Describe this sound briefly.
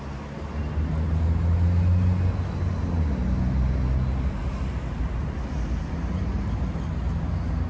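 City road traffic.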